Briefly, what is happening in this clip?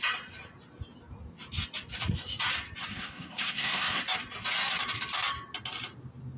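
Trampoline springs and frame clinking and creaking in several short bursts of light metallic jingling as a person shifts, stands and climbs about on the mat.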